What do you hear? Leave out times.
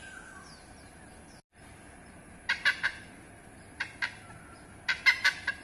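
Oriental pied hornbill calling.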